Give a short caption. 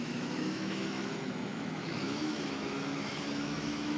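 City road traffic: the engines of passing cars and motorbikes make a steady din, with engine notes rising and falling.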